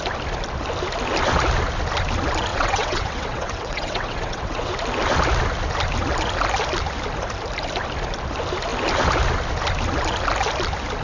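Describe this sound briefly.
Water ambience.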